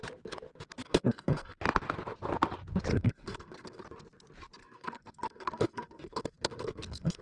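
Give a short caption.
A DeWalt manual staple gun snapping staples through wire mesh into a wooden frame, among many irregular clicks, scrapes and rattles of the mesh being handled.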